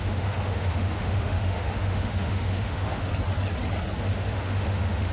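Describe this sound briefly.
Steady rushing, stream-like noise.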